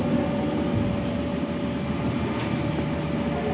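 Steady background hum of a room with one thin, even tone held throughout, and faint murmuring voices.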